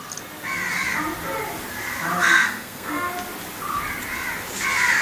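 Crows cawing repeatedly, about one harsh caw a second, the loudest about two and a half seconds in.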